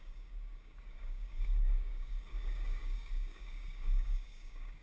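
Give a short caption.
Wind buffeting a GoPro's microphone as a snowboarder rides downhill, with the hiss and scrape of the board on packed snow.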